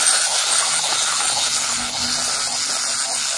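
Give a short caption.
Plastic wind-up toy: its key is turned in a series of short ratcheting bursts.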